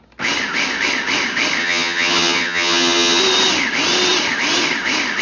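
Food processor motor running for about five seconds, mixing coconut flour into a thick puree to make cookie dough; its whine rises and falls over and over as the blade works the thick mixture.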